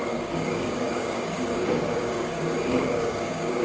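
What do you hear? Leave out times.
Kasto PSB 4 power hacksaw running.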